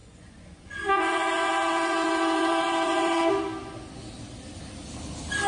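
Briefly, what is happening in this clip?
Indian Railways WDM-3A diesel locomotive, running light, sounding its horn in two long blasts.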